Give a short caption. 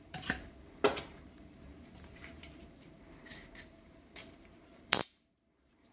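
Plastic zip-tie handcuffs being handled: scattered sharp clicks and taps of the stiff nylon straps and locking head.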